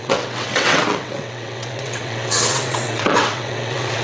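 Measuring sugar into a stand mixer: a few knocks of a measuring cup against a plastic bin and the steel mixer bowl, with a short hiss of sugar pouring about two and a half seconds in, over a steady low hum.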